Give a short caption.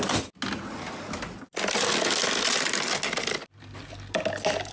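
Ice cubes rattling and clinking as a hand scoops them out of a freezer's ice bin, in several short bursts.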